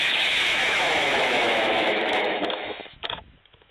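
Hell Cat II model rocket's solid motor firing at liftoff: a loud rushing roar for about three seconds that fades away as the rocket climbs off the pad.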